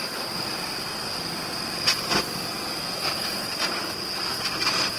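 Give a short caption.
Hand-held gas torch on a screw-on fuel cylinder burning steadily with a hissing flame, with irregular crackles and a few louder surges.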